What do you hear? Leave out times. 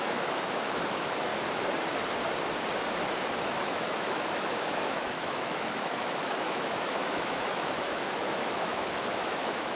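Mountain creek rushing over boulders in shallow rapids: a steady, even rush of water.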